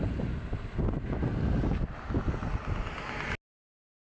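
A small SUV pulling away along a roadside, mixed with heavy wind rumble on the microphone. The sound cuts off suddenly near the end.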